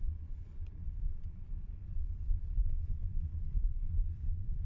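Low, steady rumble of a car's tyres and engine heard from inside the cabin while driving on an icy, snow-covered road.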